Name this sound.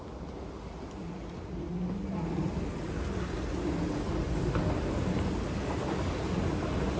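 escalator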